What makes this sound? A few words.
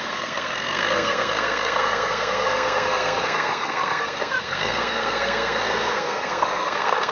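backhoe loader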